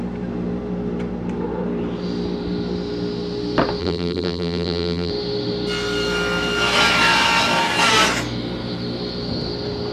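Small table saw running with a high, steady whine over the hum of a dust blower. For about two and a half seconds in the second half, the blade rips through the edge of a glued-up chestnut oak panel, trimming it square, and this cut is the loudest part.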